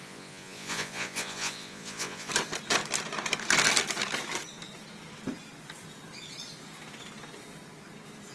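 Plastic cereal bag crinkling and rustling in a run of quick crackles for a few seconds as it comes off a dog's head. One short knock follows, then only faint room sound.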